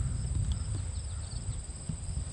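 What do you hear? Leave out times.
Steady high chirring of crickets and other insects.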